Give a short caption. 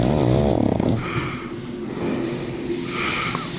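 Pug snoring quietly in its sleep.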